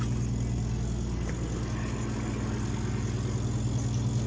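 Steady low mechanical drone of a squid-jigging ship's engines and deck machinery running, with a constant hiss over it.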